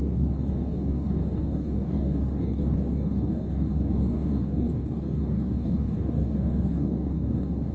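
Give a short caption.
Steady low drone of jet engines and rushing air heard inside an airliner cabin during the climb after takeoff.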